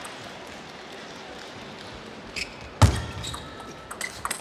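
Table tennis ball play in a quiet hall: a lull, then a loud sharp knock about three seconds in as the point starts, followed by quick clicks of the plastic ball on bats and table in a rally.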